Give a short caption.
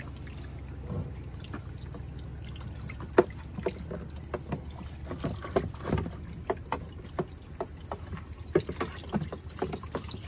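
Water from a utility-sink sprayer running onto a shop vac's dirt-caked filter and red plastic housing, a steady rush. Frequent knocks and clunks come through it as the plastic housing is handled and bumped against the sink.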